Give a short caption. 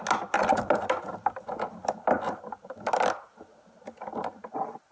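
Handling noise from small plastic toy figures and clear plastic packaging: rapid clicks, crinkling and scraping.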